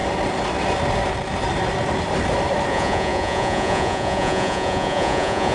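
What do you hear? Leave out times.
Electric freight train passing close by.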